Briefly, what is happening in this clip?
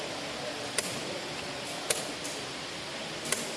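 Five sharp clicks of chess pieces being set down on the board in quick succession during a fast game, over the steady background noise of a busy hall.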